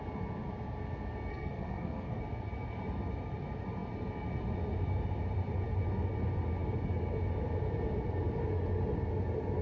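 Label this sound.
metro train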